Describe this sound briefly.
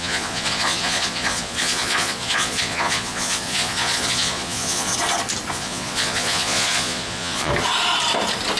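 Computer keyboard being typed on: an uneven patter of key clicks.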